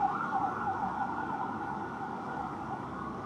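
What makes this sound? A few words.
siren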